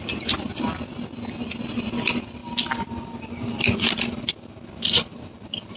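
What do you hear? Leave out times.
Scissors snipping moss rose stems: a scattering of faint, sharp snips and clicks at irregular intervals.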